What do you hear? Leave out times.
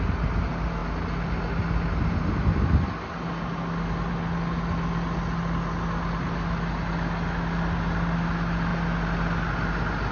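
MAN truck's diesel engine idling steadily.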